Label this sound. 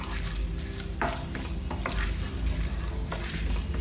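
frying lentils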